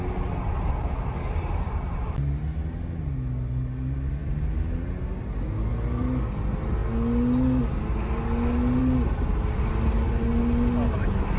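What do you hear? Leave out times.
McLaren supercar engine heard from inside the cabin while driving.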